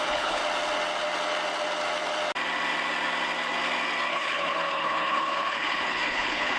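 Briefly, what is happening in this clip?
Silver Turbo Force electric meat grinder after a few knocks as it is set up.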